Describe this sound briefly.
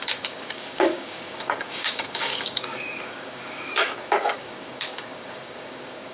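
Metal lens barrel parts and rings clinking and knocking on a wooden bench as a partly disassembled Sigma 500mm f4.5 lens is handled and set down: scattered sharp clicks.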